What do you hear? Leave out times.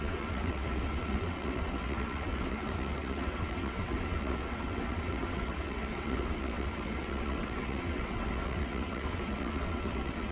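Steady blowing of the air-conditioning blower at the dash vents, over the low hum of a 1986 Mercedes-Benz 560SEL's V8 idling, heard inside the cabin, with the freshly recharged R134a air conditioning running.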